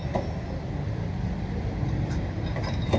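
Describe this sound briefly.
Glass soda bottles clinking and ringing as they are handled and poured into plastic cups, with a few sharp knocks of glass, over a steady low rumble of street traffic.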